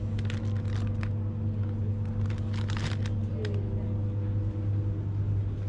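Plastic packaging crinkles and rustles briefly a few times over a steady low hum.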